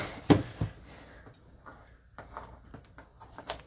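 Long cardboard kit box handled on a wooden tabletop: a few knocks and scrapes in the first second as it is moved, the loudest about half a second in. Then faint rustling and small clicks of fingers working at the box's end to get it open.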